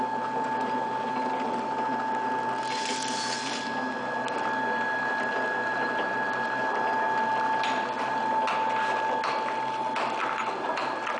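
Horizontal flow-pack (pillow-pack) packing machine running, with a steady whine and mechanical clatter. A short hiss comes about three seconds in, and sharp clicks come through the second half.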